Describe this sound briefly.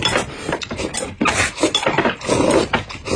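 Close-miked eating sounds from two people: slurping, chewing and sipping, with chopsticks, bowls and glass mugs clicking. It comes as an irregular run of short clicks and smacks.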